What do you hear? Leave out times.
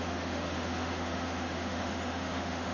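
Claas Dominator 98 SL Maxi combine harvester running steadily at working speed while its unloading auger pours grain into a trailer.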